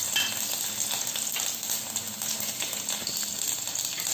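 Chopped ginger and garlic sizzling in hot oil in a non-stick frying pan: a steady hiss with many small spits and pops, easing off slightly.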